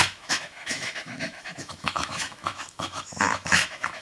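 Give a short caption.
Two dogs play-fighting, panting and huffing in short, irregular bursts.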